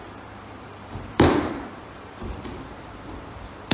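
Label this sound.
body fall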